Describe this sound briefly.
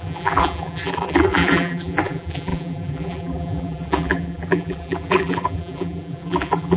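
Hand-handling noises from a Hoover Spin floor polisher's plastic bristle brush plates and pad backing plates being worked off the drive hubs: scattered clicks, taps and scrapes.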